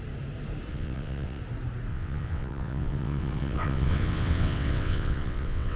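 Street traffic: a motor vehicle passes close by over a steady low traffic hum, growing louder to a peak about two-thirds of the way through, then easing off.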